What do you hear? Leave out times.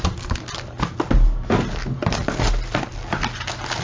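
Trading-card packaging being handled: irregular crinkling and crackling of cardboard boxes and foil or plastic wrap, with a few sharper rustles.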